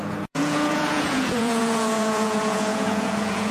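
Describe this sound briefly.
Car engine running hard on a race circuit.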